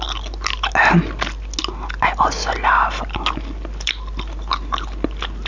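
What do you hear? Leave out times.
Close-miked open-mouthed chewing of Chupa Chups Tutti Frutti bubble gum.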